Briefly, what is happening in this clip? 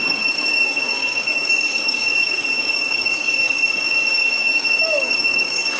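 Insects droning in a steady high-pitched tone.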